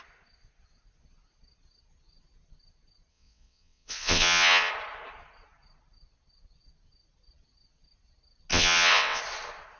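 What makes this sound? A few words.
rifle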